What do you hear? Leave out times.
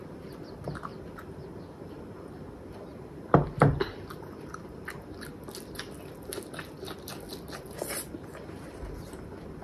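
Close-miked eating sounds of someone chewing a mouthful of fried egg: scattered small wet clicks and smacks throughout.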